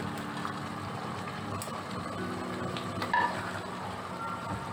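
Chilli sauce bubbling and sizzling in a non-stick pan as fried chicken pieces are tipped in and stirred with a wooden spatula. One sharp knock about three seconds in.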